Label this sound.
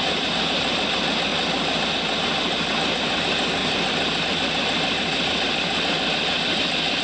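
engine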